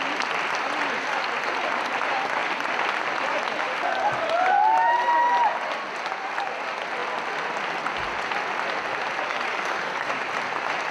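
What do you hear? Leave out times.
An audience applauding in a hall, starting just after a short pause and going on at a steady level.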